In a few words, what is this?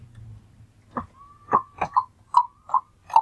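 clicking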